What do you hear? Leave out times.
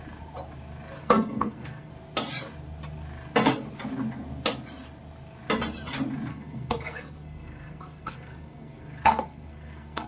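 A metal cooking utensil clinking and scraping against a metal pan in sharp, irregular strokes while food is stirred, with a light sizzle of frying underneath.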